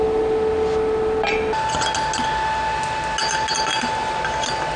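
Slag hammer chipping slag off a freshly laid 7018 cap weld on steel pipe: a run of sharp, light metallic clinks that start about two seconds in and come thick and fast after about three seconds. A steady hum is heard before the chipping begins.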